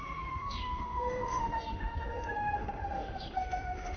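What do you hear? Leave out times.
A siren wailing.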